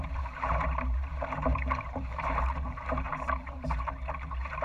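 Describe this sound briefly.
Water rushing and splashing along the hull of a small sailing dory under way through choppy water, a steady wash with a deep rumble underneath.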